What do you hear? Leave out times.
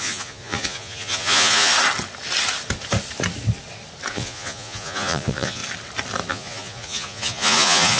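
Sponges soaked in thick, bubbly paste squeezed and pressed by gloved hands: wet squishing with a bubbly crackle, coming in irregular bursts.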